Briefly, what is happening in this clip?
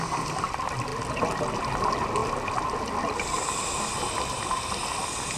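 Scuba regulator breathing heard underwater: a steady muffled hiss.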